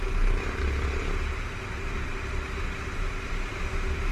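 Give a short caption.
Kawasaki KLR 650's single-cylinder four-stroke engine running at a steady cruise on a gravel road, heard from the rider's seat with a heavy, uneven low rumble of wind on the microphone. It swells slightly a few times as the throttle or speed changes.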